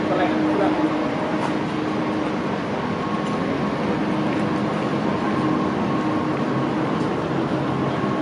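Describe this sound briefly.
Busy city street ambience: many passers-by talking and walking, over a steady hum of traffic.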